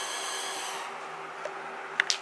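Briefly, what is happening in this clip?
A kitten playing with a toy on a wooden floor.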